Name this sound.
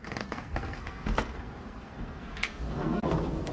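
wind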